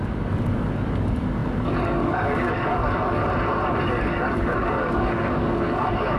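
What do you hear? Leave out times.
Road and engine noise inside a moving car.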